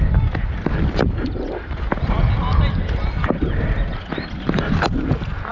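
Low rumbling wind and movement noise on a helmet-mounted camera, broken by a few sharp knocks, the loudest about half a second in and two close together near the end. Faint distant voices run underneath.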